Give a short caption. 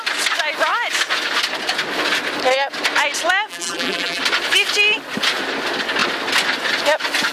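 Rally car heard from inside the cabin at speed on a gravel road: the engine revs rise and fall again and again through gear changes, with stones and gravel clattering against the underbody.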